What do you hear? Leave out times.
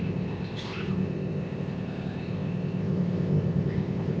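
A steady low mechanical hum, like a motor or fan running.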